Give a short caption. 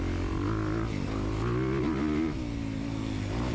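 Off-road motorcycle engine running hard, its pitch rising and falling over and over as the throttle opens and closes.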